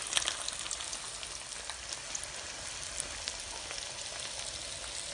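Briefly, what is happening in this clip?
Flour-coated fish pieces frying in hot oil in a wok.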